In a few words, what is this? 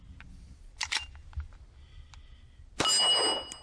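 pistol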